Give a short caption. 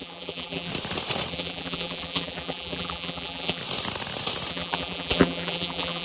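Ground fountain firework spraying sparks with a steady hiss.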